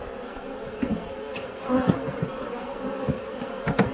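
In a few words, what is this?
honeybees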